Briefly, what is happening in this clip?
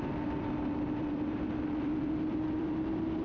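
An engine running steadily.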